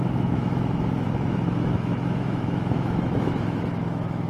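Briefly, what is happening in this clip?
A 2013 Triumph America's 865cc parallel-twin engine running steadily at cruising speed under the rider, with wind and road noise.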